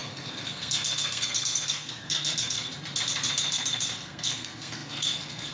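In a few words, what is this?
spray paint can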